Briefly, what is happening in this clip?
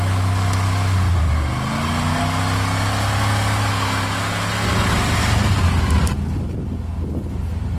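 Off-road 4x4 engines revving and labouring as the trucks are driven through mud and ruts, the engine note rising and falling over and over.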